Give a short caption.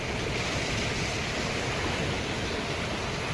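Sea waves washing onto the shore: a steady rush of surf.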